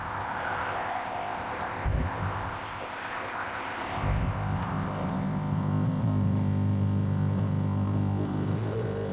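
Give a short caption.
A 1960s sports car's engine heard from inside the cabin while driving.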